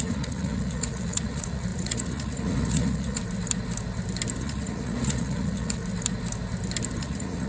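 A steady low rumble with scattered faint clicks and ticks throughout.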